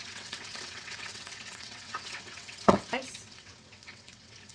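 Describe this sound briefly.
A spoon works wet seasoning sauce out of a glass bowl onto a plate of fried fish, over a light crackling hiss.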